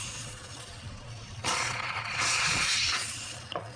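Aerosol whipped-cream can spraying cream onto a milkshake: a hiss of about a second and a half starting partway in, followed by a few light clicks.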